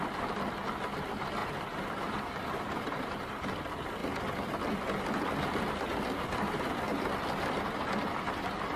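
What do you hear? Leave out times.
Steady rain and city traffic noise, an even hiss that holds level throughout.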